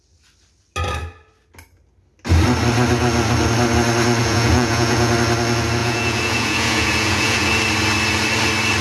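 Oster countertop blender starting abruptly and running steadily at speed, liquefying ripe plantains with milk, with a thin high whine joining partway through. It is switched off near the end and spins down.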